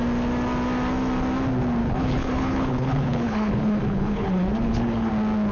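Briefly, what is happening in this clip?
Honda Civic Type R rally car's four-cylinder engine heard from inside the cabin, pulling hard at full throttle.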